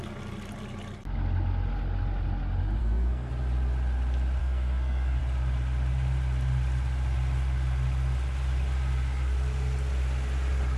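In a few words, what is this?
engine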